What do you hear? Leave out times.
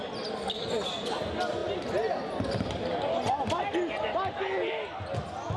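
Basketball game in a gym: the crowd in the stands talks and shouts, with the ball bouncing on the hardwood court now and then.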